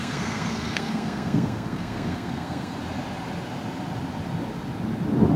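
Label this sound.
thunder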